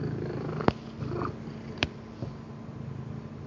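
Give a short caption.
Maine Coon cat purring, the low rumble swelling and fading in slow waves.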